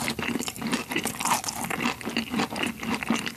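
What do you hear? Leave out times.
Close-miked biting and chewing of a thick cream-filled pineapple macaron (ttungcaron), with a run of irregular crisp crunches from the shell and the crunchy bits in the filling.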